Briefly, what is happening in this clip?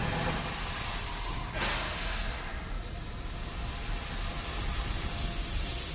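Sound-design recreation of a steam locomotive overhaul shop.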